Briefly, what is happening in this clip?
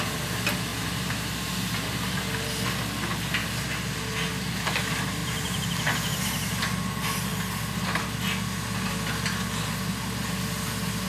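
Diesel engines of two hydraulic excavators, a Sumitomo SH120-3 long-reach and a Hitachi EX200-5, running steadily under digging load as a low drone. A few brief clanks from the boom and bucket work come through it.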